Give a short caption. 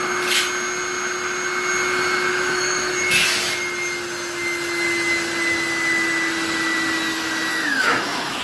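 Handheld electric air pump running steadily as it blows air into an inflatable pool, a steady hum with a rush of air and a few knocks from handling.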